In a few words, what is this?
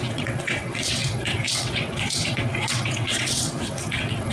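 dog toy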